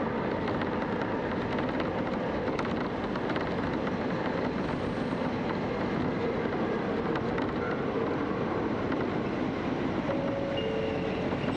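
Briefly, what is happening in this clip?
KiHa 31 diesel railcar running at speed, heard from inside the passenger cabin: the steady noise of its diesel engine and wheels on the rails, with a few faint clicks.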